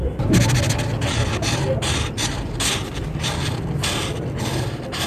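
Alcohol marker tip rubbing across paper in quick back-and-forth colouring strokes, a run of short scratchy swishes about two or three a second, over a steady low hum.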